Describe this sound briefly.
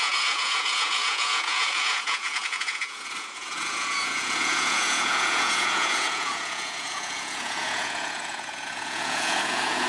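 Car engine fitted in a scooter starting suddenly and running loudly while the scooter is ridden, its level dipping and rising as it goes.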